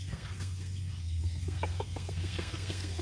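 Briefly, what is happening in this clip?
A dog eating rice from a bowl, with many small wet chewing and lapping clicks. Faint short pitched calls and a steady low hum run underneath.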